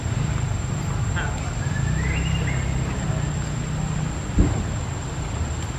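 Outdoor background of a low rumble with faint human voices and a steady high-pitched whine, broken by one sharp knock about four and a half seconds in.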